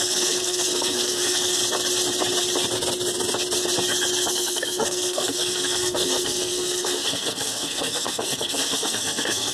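Plastic bristle brush scrubbing a stainless steel pan in quick circular strokes through a wet paste of Bar Keepers Friend and water: a steady scratchy swishing full of small ticks of bristles on metal.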